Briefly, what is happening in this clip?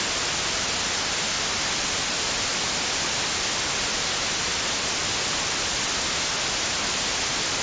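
White noise test signal: a steady, even hiss with no change in level.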